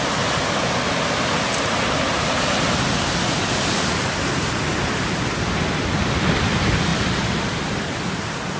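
Ocean surf washing and breaking against a rocky shoreline: a steady rushing noise that swells about six to seven seconds in and eases off near the end.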